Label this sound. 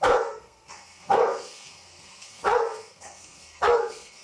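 dog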